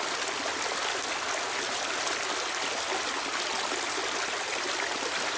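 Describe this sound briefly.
Stream water pouring over rocks in a small cascade, a steady splashing and gurgling that never lets up.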